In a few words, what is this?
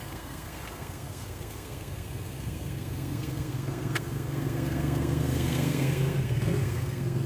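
vehicle engine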